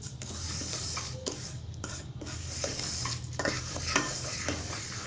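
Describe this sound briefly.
A wooden spatula stirring and scraping dry roasted semolina and sugar around a steel pot: a continuous scratchy rustle with repeated short scrapes against the metal.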